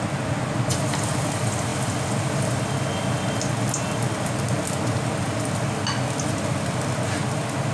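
Pakoras deep-frying in hot oil in a wok, sizzling steadily with scattered crackles and one sharper pop about six seconds in.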